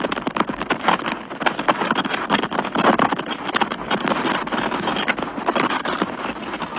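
A room shaking in a strong earthquake: household objects rattling and knocking together in a dense, irregular clatter, with a louder knock about two and a half seconds in.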